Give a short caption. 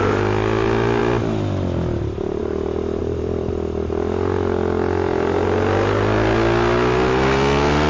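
Suzuki Satria FU 150 single-cylinder four-stroke engine heard from the rider's seat under hard acceleration. It is rising in pitch through the revs with sudden drops at the upshifts, and a few brief dips where the throttle is let off and opened again.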